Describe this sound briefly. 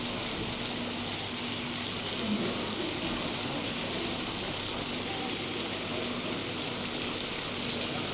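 Steady rush of running water, with faint, indistinct voices beneath it.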